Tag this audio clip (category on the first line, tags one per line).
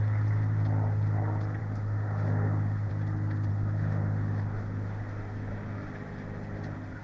Soundscapes > Nature
soundscape
raspberry-pi
field-recording
Dendrophone
weather-data
phenological-recording
data-to-sound
sound-installation
natural-soundscape
modified-soundscape
alice-holt-forest
artistic-intervention
nature